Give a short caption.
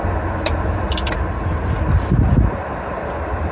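Light metallic clicks and scrapes of a replacement lambda (oxygen) sensor and its wire being worked by hand into the exhaust.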